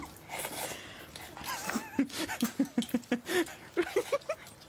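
A run of short giggles, about five a second, rising in pitch through the second half, over wet slurping and chewing of rice noodles.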